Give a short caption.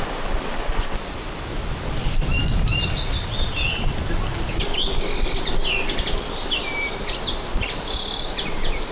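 Outdoor ambience of small birds chirping and twittering in quick high notes.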